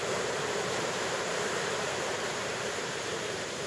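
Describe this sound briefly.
Ocean surf breaking and washing up the shore.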